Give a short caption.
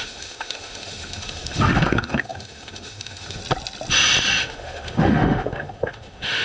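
Scuba diver breathing through a regulator underwater: a short hiss on each inhale.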